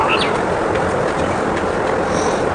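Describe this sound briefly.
Small birds chirping in short, scattered calls over a steady background rush of outdoor noise.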